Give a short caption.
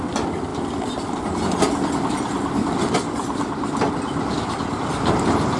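Heavy tipper truck's diesel engine running as it crawls across the railway tracks, with scattered clunks and rattles as its wheels bump over the rails.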